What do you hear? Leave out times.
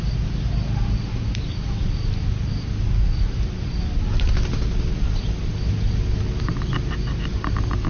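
Outdoor ambience of insects calling steadily in high-pitched pulses over a low rumble.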